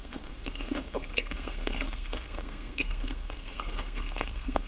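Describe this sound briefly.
A person chewing food close to the microphone with the mouth closed: a steady run of small crunches and mouth clicks.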